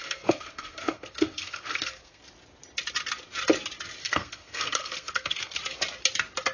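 A Podenco dog mouthing and pushing a hard egg-shaped ball around in crusty snow: a busy run of crisp crunches and clicks with a few duller knocks, pausing briefly about two and a half seconds in.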